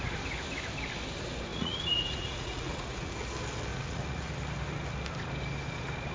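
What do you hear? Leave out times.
Grilled beef being cut and handled on a stone grill.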